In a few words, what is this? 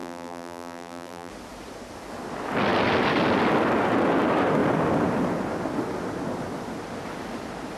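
noise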